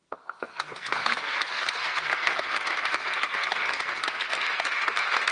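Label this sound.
applause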